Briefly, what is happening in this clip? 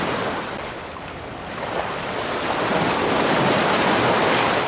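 Ocean surf breaking against rocks.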